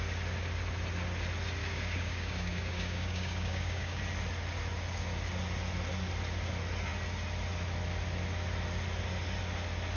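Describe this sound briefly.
Concrete pump truck running steadily under load with a constant low drone while concrete is pumped through its hose.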